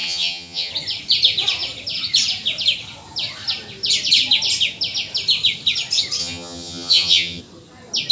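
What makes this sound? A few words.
chirping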